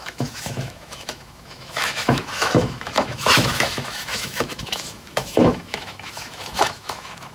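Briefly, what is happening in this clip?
Pages of heavy-paper sketchbooks being turned and handled: irregular rustles and flaps of paper with a few short, sharper knocks.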